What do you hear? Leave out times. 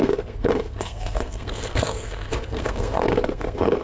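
Hard clear ice being bitten and chewed: a continual run of sharp, irregular cracks and crunches.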